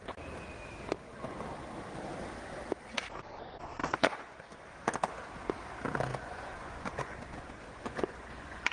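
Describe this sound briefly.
Skateboard wheels rolling over concrete, with sharp clacks from boards popping and landing on tricks several times over.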